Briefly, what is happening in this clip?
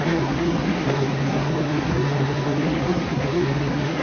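Steady airliner cabin hum with the engines at idle before takeoff, holding two steady low tones.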